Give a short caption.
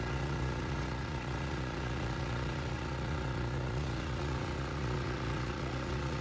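Small engine of a portable pump running steadily at a constant speed, an even hum that holds the same pitch throughout.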